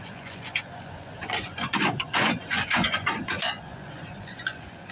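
Perforated sheet-metal shield cover being pried up and lifted off a flat-screen TV's chassis: a quick run of metallic rattles and scrapes, clustered over about two seconds in the middle.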